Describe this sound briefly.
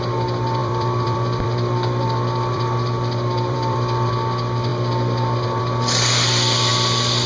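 Drill press motor running steadily with a low hum, spinning an abrasive pad used to engine-turn swirls into a metal dash panel.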